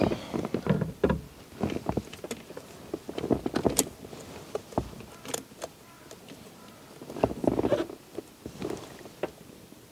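An MG ZR steering wheel being wiggled and pulled off its splined steering column by hand: scattered clicks and light knocks with rustling between them.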